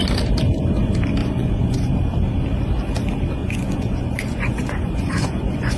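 A cat biting and chewing a cooked shrimp: faint, scattered small clicks and crunches, the strongest just at the start.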